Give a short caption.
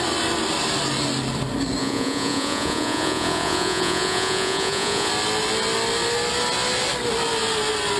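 Stock car engine heard from inside the cockpit at racing speed.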